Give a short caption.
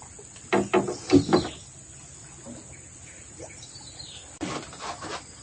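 Steady high-pitched drone of insects along the riverbank.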